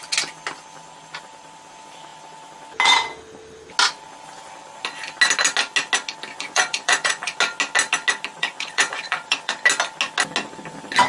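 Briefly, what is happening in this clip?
Wooden spatula stirring and scraping nuts and raisins frying in ghee in a stainless steel pan.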